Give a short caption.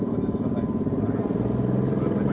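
An engine running steadily, cutting in abruptly.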